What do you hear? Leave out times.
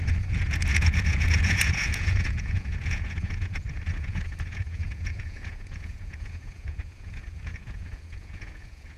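Snowboard sliding and carving through soft snow: a hiss that swells and drops off with each turn, over a steady low wind rumble on the pole-mounted action camera's microphone.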